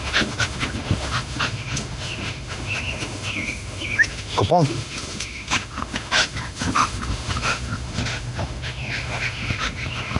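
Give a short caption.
American Bully dogs panting and snuffling at close range.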